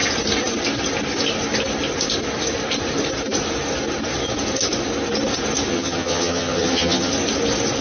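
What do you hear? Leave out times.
Water running steadily in a bathroom: a hiss of spray with faint irregular splashing.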